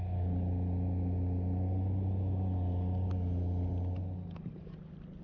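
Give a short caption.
Small outboard motor running steadily at speed, driving a small fishing boat across the water.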